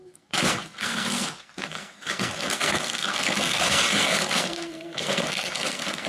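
Wrapping paper being ripped and crumpled as a present is unwrapped: a loud burst of tearing about half a second in, then continuous crackling and rustling.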